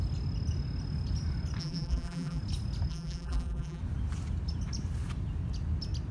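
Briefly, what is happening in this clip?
Outdoor ambience under a steady low rumble.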